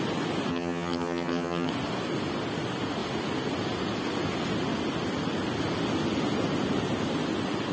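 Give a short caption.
Baltic Sea surf: small waves breaking and washing up a sandy beach in a steady rush of foam that swells and eases a little.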